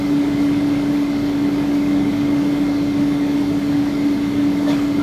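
Steady airliner cabin noise on the ground before takeoff: a constant hum of the idling engines and cabin air, with one strong unchanging tone. A single faint click near the end.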